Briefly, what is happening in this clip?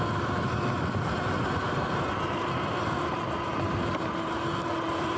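Sur Ron X electric dirt bike ridden fast on a dirt trail: a steady electric-motor whine that edges slightly up in pitch, over a loud rush of wind and tyre rumble.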